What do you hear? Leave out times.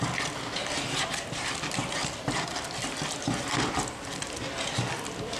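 A spatula stirring thick polyester putty mixed with catalyst in a small tub, making irregular scrapes and taps against the tub's sides and bottom.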